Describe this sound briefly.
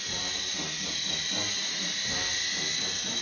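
Small radio-controlled helicopter hovering and flying.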